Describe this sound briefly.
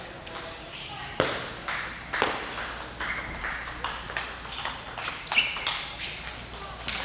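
Table tennis rally: a celluloid ball clicking sharply off paddles and the table.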